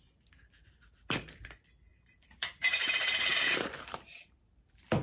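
A Funko Pop Soda can being opened and its wrapped figure taken out: a few sharp clicks from the can, with about a second of crinkling plastic wrapping near the middle.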